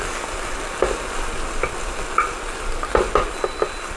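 Garlic and vinegar sauce sizzling as it reduces towards a syrupy glaze in a small non-stick skillet, stirred with a wooden spatula that scrapes and taps the pan in short irregular strokes over a steady hiss.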